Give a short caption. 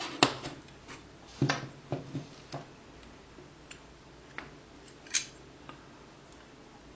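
Aluminium GoPro cage and camera parts being handled: scattered sharp clicks and taps of metal and plastic.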